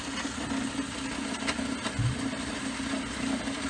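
Drill press motor running steadily with a two-inch hole saw chucked, a constant hum, with one low thump about two seconds in.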